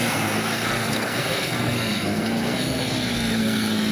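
Fuel tanker truck's engine running under load as it drives through deep mud, with a dense rushing, splashing noise from the mud and water. The engine note dips and rises slightly about two seconds in, then holds steady.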